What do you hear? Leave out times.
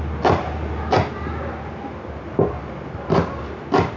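Knife chopping lemongrass finely on a plastic cutting board.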